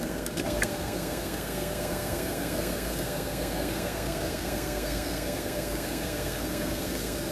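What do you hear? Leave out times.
Steady low mechanical drone with a hiss, heard from inside a car's cabin in a Belanger car-wash tunnel: the car running with the tunnel's wash equipment working around it.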